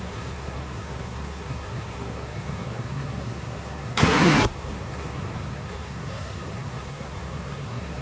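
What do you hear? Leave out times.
Steady low drone of a Cessna 172G's engine and propeller at reduced power on final approach, heard faintly through the headset intercom.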